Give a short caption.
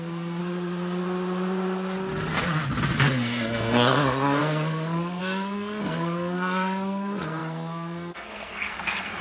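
Škoda Fabia R5 rally cars' engines at hard throttle through a few short passes.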